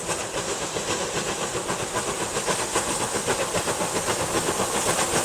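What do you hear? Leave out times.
Steam locomotive running and approaching, its steam and exhaust noise growing steadily louder throughout.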